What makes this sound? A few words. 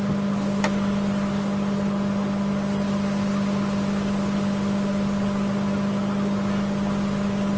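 hum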